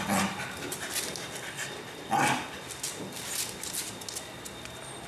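Cocker spaniel puppy gives one short bark about two and a half seconds in, amid light scuffling and claw clicks on concrete as it rolls and gets to its feet.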